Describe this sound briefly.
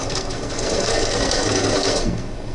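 Electric sewing machine stitching in runs.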